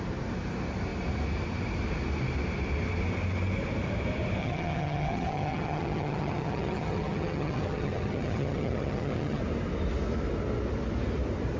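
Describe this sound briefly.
Singapore MRT train heard from inside the carriage: steady running rumble, with the traction motors' whine slowly rising in pitch as the train picks up speed.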